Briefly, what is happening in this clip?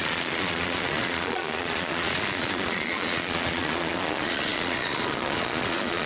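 Long freight train of loaded stone cars rolling past close by: a loud, steady rumble of steel wheels on rail with clickety-clack.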